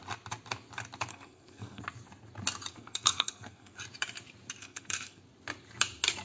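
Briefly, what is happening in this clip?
Irregular small clicks and ticks of a screwdriver working the screws out of a corded electric hair clipper's plastic housing, with the plastic case being handled and pulled apart.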